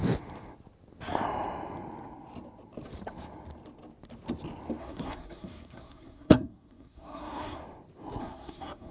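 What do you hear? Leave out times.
Wooden helix segments and a plastic glue bottle handled and set down on a plywood baseboard.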